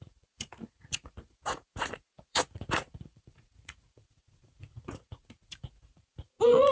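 Close-up mukbang eating sounds: people chewing rice and sukuti (dried buffalo meat) with potato curry eaten by hand, heard as irregular short clicks, smacks and crunches. A brief loud voice sound breaks in near the end.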